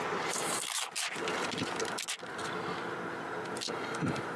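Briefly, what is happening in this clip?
Clear plastic transfer film of Bird Divert collision-prevention dots being handled and pressed onto window glass by hand: scattered sharp clicks and short crinkling, rubbing scrapes.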